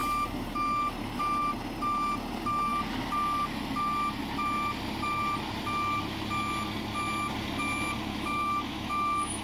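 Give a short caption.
Front-loader garbage truck's diesel engine running while it reverses.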